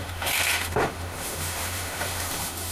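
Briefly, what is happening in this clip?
Kitchenware being handled: scattered clatters and metallic clinks.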